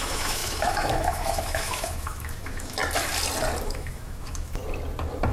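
Gasoline pouring from a plastic gas can into a John Deere JA65 walk-behind mower's fuel tank: a quiet, steady trickle of fuel.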